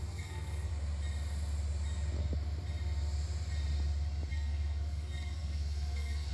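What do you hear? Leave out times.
Amtrak GE Genesis diesel locomotive's engine rumbling low and heavy as the passenger train comes in with faint high squeals from the wheels.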